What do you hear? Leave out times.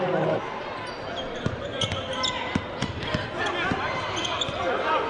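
Live high school basketball game in a large gym: steady crowd chatter and shouting, with a basketball being dribbled on the hardwood.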